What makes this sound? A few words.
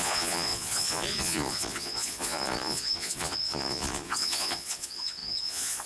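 bird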